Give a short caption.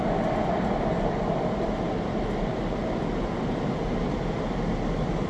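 Automatic car wash heard from inside the car.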